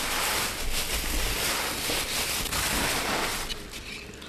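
Thin plastic bag crinkling and rustling as it is handled around a food container. It is louder about a second in and again near three seconds, then fades out.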